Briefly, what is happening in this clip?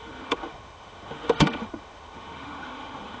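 Sewer inspection camera being fed along a drain pipe: a steady hum with a faint whine, broken by irregular sharp knocks and scrapes as the camera head and push cable strike the pipe walls and joints.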